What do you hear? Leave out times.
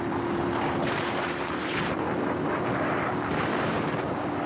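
Motorcycle engine running at a steady speed while riding, one even drone throughout, with wind rushing over the microphone.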